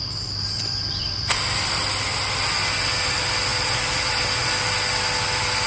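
Evolution magnetic drill running, its cutter boring a hole through steel plate: a steady motor whine with cutting noise that starts suddenly about one and a half seconds in. Before it, only a quieter high steady tone with faint chirps.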